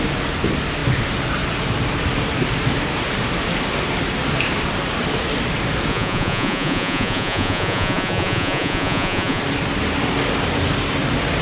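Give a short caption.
Water from a courtyard fountain's spouts splashing steadily into its basin.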